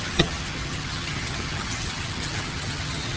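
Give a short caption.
Heavy rain falling on a moving car, over a steady low rumble, with scattered drops ticking.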